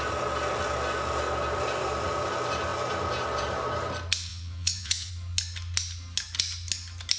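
Band saw running steadily as it cuts PVC pipe, cutting off abruptly about four seconds in. It is followed by a ratcheting PVC pipe cutter clicking about three times a second as its handle is worked on a length of pipe.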